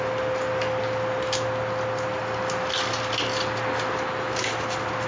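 A few faint clicks and taps as the fuel rail with its new fuel injectors is handled and pushed back into the engine, over a steady hum.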